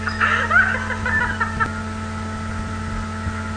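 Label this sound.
laughter, crow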